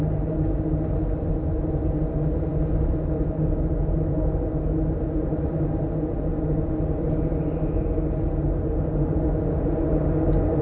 water pipe inside old swimming pool, wind (outside) SW 19 km/h
Cerro Sombrero was founded in 1958 as a residential and services centre for the national Petroleum Company (ENAP) in Tierra del Fuego.